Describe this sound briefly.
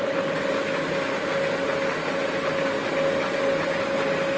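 HP LaserJet 1320 laser printer running its power-on cycle.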